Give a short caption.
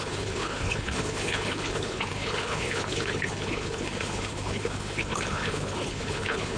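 Close-miked chewing and wet mouth sounds of someone eating roast chicken, with many small clicks and smacks, over a steady low hum.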